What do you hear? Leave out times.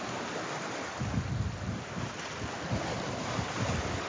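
Sea surf washing and breaking against the rock shore.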